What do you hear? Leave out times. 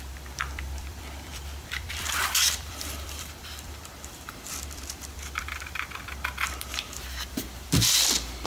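Tin snips cutting a paper pattern: short crisp snips and the paper rustling and crinkling in uneven spells.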